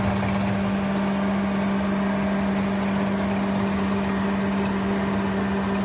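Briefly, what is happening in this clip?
Ditch Witch SK1550 mini skid steer running steadily with a constant hum while its saw trencher attachment cuts a trench through field turf and soil.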